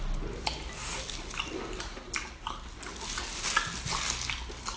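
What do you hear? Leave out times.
A person biting and chewing braised octopus, with many short, sharp mouth clicks and wet chewing noises.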